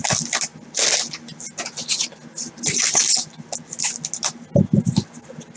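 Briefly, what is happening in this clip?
1989 Score football cards being flicked and slid one by one off a stack in hand, in quick runs of crisp cardboard rustling and clicking, with the pack's wax wrapper crinkling; the cards come apart freely, none stuck together.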